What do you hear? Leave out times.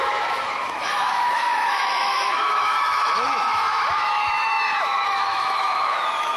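A school audience cheering and shouting, with many high-pitched screams and whoops overlapping, loud and sustained.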